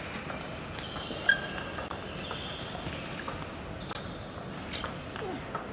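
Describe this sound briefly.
Table tennis rally: the plastic ball clicking off the rackets and the table in an irregular string of sharp hits.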